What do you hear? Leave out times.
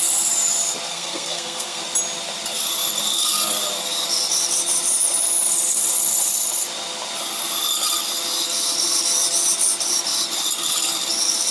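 A hand-held turning tool scraping the surface of a large wooden blank spinning on a wood lathe: a continuous rasping scrape over the lathe's steady hum.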